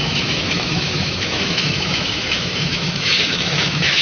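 Crinkly plastic packaging rustling as packs of Milo sachets are handled, louder near the end, over steady supermarket background noise.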